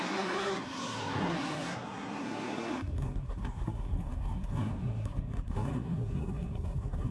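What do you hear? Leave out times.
Drag-racing car's V8 engine running hard at high revs, its pitch rising and falling repeatedly.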